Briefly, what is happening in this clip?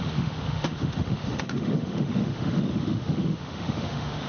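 Rattan sword blows in SCA armoured combat striking shields and armour.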